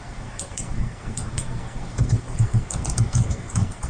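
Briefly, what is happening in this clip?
Typing on a computer keyboard.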